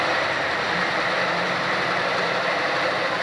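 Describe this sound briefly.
Massey Ferguson 2805 Pro Stock pulling tractor's diesel engine idling steadily and loudly while it sits at the sled.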